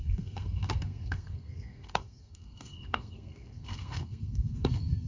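Scattered light clicks and taps of bread rolls and a plate being handled as the rolls are moved out of a small basket.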